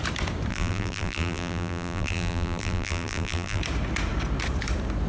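Irregular light clicks and taps, about three a second, from handling a National 24V cordless hammer drill and the leads hooking an 18V battery to it; no motor runs, as the 18V battery is not enough to drive it.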